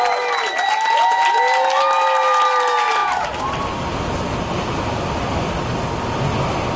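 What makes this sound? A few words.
bus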